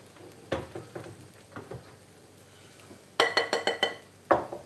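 Kitchenware being handled: a few dull knocks as a wooden chopping board is set down, then a quick run of about eight sharp, ringing clinks from a glass mixing bowl, and another knock near the end.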